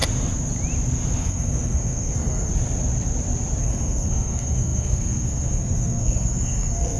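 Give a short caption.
Insects droning steadily at one high pitch over a low rumbling noise.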